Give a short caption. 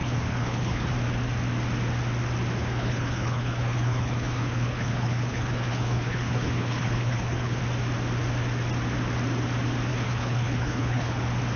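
Piper Turbo Saratoga's turbocharged six-cylinder piston engine and propeller droning steadily in level cruise, a strong low hum under a heavy, even rush of air noise.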